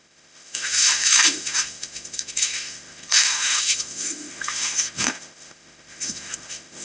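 Pruning shears snipping spruce branches, with faint rustling of the boughs as they are handled. Two sharp snips, about three and five seconds in, and a soft low thump near the end.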